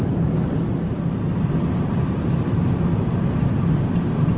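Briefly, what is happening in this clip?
Airbus A350-900 cabin noise in flight: a steady, loud low rumble of engines and airflow, with a few faint light clicks and rustles from magazine pages being turned.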